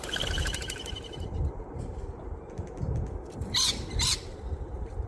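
Two short, harsh screeches from rainbow lorikeets a little past the middle, the loudest sounds, after a quieter trilling bird call near the start. A steady low rumble runs underneath.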